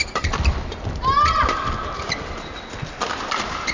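Badminton rally: rackets strike the shuttlecock with sharp cracks at irregular intervals. About a second in there is a short rising shout of "ah!", held for about a second. A hard hit near the end is the loudest sound.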